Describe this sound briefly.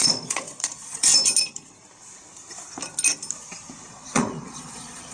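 Small camp hatchet chopping and splitting a short log on a concrete block.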